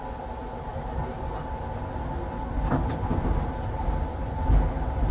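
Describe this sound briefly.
Tram running along the track, heard from the driver's cab: a steady low rumble of wheels on rail under a steady humming tone.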